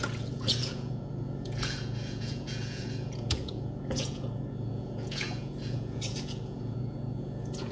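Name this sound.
water tap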